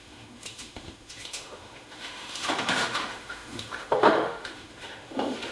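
Light metallic clinks and rattles with rustling, as the wire bars of a large metal bird cage are handled. A few sharp clicks come in the first couple of seconds, then several short clattering bursts.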